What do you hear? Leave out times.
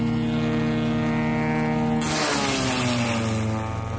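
White diesel engine of a 1968 Asplundh 6-inch wood chipper running steadily.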